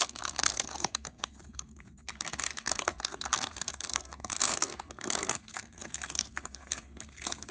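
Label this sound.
card pack wrapper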